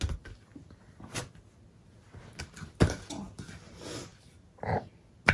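A few soft knocks and rustles of a capuchin monkey and its toys on a bed, the loudest about two and a half seconds in and a sharp knock near the end.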